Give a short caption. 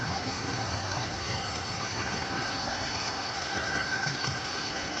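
Model electric train running on the layout's track: a steady whine from its small electric motor over the rolling noise of its wheels on the rails.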